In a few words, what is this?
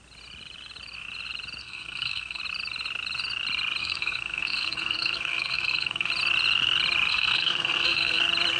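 animal calls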